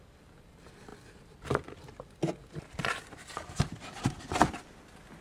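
Cardboard box being handled, with several sharp knocks and scrapes between about one and a half and four and a half seconds in.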